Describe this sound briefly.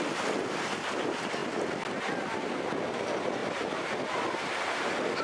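Steady surf washing onto a beach, with wind buffeting the microphone.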